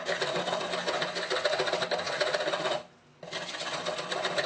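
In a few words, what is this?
hand tool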